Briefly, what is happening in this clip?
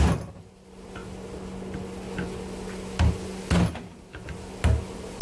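Hammer blows on a cold chisel set against the steel screw heads of a cast-aluminium dishwasher motor clamped in a bench vise, sharp metal-on-metal strikes. About seven heavy blows, unevenly spaced, with lighter taps between them, busting the seized screws off at the head.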